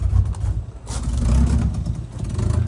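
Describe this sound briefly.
Nissan Skyline R33's RB25DET turbocharged straight-six, fitted with a bigger turbo, idling with an uneven low rumble and sharp puffs and ticks that make it sound like a tractor, which the owner takes for an exhaust leak.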